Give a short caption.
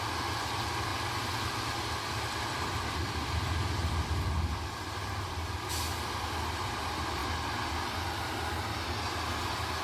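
Plasser & Theurer 09-32 ballast tamping machine working on the track, running steadily.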